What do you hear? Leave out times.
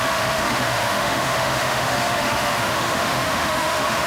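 Tarantula X6 quadcopter's motors and propellers in flight, a steady whine whose pitch holds nearly constant, heard up close through the onboard camera's microphone.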